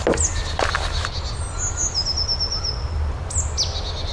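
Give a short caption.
Small songbirds singing in woodland: high chirps that slide down, and short trills.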